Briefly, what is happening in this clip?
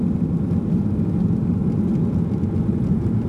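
Boeing 737-800's CFM56-7B turbofan engines at takeoff thrust, heard from inside the rear cabin: a loud, steady roar through the takeoff run.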